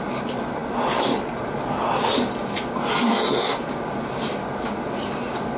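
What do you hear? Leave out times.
A man slurping spoonfuls of mapo tofu.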